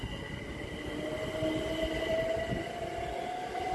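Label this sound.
train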